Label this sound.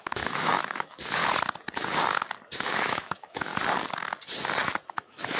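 footsteps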